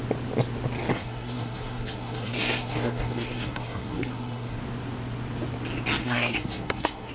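Small puppies play-fighting: little growls and whiny yips with scuffling, and a few sharp knocks, over a steady low hum.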